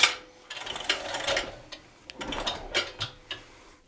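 Self-retracting hose reel ratcheting as the torch hose rewinds onto it: two runs of rapid clicking from the reel's latch pawl, about a second in and again past the middle.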